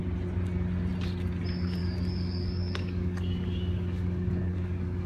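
A steady low motor hum, unchanged throughout, with a brief high tone about two seconds in lasting about a second and a few light clicks.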